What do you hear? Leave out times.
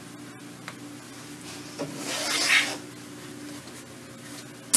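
Stiff interfaced fabric pieces being handled and slid against each other on a table.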